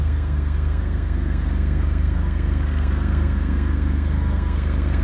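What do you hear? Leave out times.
Engine of an amphibious all-terrain vehicle running at a steady pace while driving along a muddy trail, a constant low drone with no revving.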